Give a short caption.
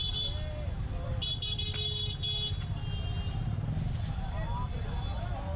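Busy street ambience: a steady low rumble of traffic.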